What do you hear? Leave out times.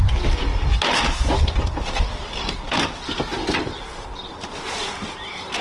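Wooden boards being handled on a trestle table.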